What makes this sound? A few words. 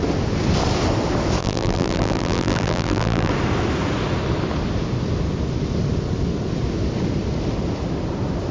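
ocean surf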